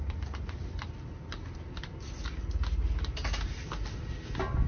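Irregular light clicks and taps, like keys or small objects being handled, over a steady low hum.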